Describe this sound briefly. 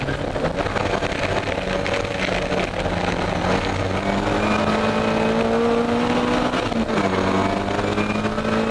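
Austin Mini Cooper race car's four-cylinder A-series engine under hard acceleration, heard from inside the cabin.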